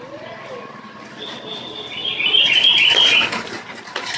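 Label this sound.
rustling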